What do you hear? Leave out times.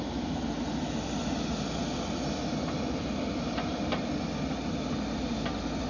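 JCB backhoe loader's diesel engine running steadily as the backhoe arm works.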